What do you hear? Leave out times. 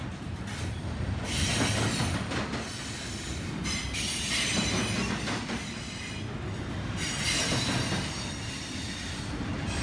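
Double-stack intermodal well cars rolling past: a loud, steady rumble of steel wheels on rail, with clicking and high-pitched wheel squeals that come and go.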